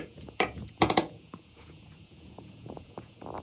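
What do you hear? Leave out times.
A spoon stirring boiled corn kernels and walnuts in a ceramic bowl: soft wet squelching.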